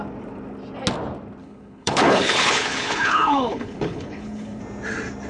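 Two sharp knocks on a car's glass sunroof, then a sudden loud crash that fades over a second or so, with a man shouting and laughing.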